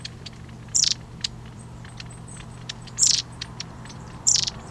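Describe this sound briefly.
Long-tailed tits calling: many short, very high-pitched notes, some in quick runs, over a steady low hum.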